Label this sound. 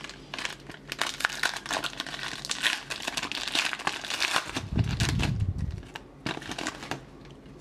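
card pack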